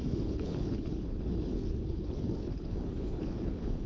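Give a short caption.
Wind buffeting a head-mounted camera's microphone while snowboarding downhill: a loud, steady low rumble, with a fainter hiss of the board sliding over snow coming and going above it.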